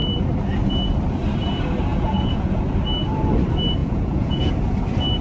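A vehicle reversing alarm beeping steadily, about one short high beep every three-quarters of a second, over the steady low running of a heavy truck engine.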